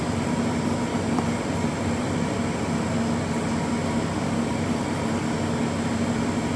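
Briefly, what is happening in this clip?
A fan-type appliance humming steadily, with a constant low tone running through it.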